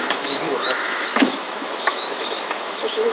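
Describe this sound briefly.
Honeybees buzzing around open wooden hives, with a few sharp clacks and knocks as hive parts are handled.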